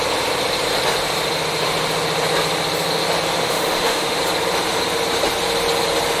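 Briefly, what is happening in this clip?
KiHa 40 diesel railcar running, heard from inside the car.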